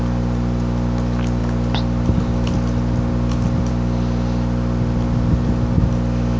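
Steady low electrical hum picked up by the recording, with a few faint, scattered computer keyboard clicks as a reference entry is typed.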